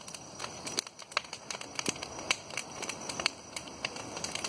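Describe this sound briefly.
A large bonfire crackling, with many sharp pops and snaps over a steady hiss of burning.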